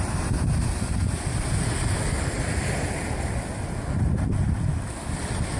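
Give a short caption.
Lake Ontario waves washing against the shore, with gusty wind buffeting the phone's microphone in an uneven low rumble.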